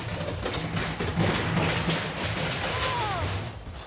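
A steady mechanical rumble and rattle, fading near the end, with a short falling tone about three seconds in.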